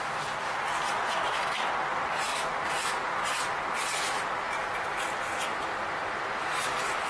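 A pastry brush stroking vegetable oil onto the tops of freshly baked bread rolls: a series of short, soft scratchy brush strokes over a steady background hiss.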